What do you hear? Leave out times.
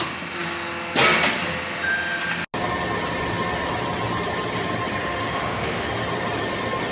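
A hydraulic metal-chip briquetting press running.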